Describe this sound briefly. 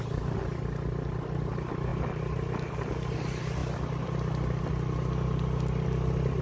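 Motorcycle engine running steadily while being ridden, with wind rushing on the microphone.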